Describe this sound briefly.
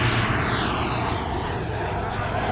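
Electric ducted-fan jet sound of a Freewing Avanti RC jet's WeMoTec 80 mm 11-blade fan.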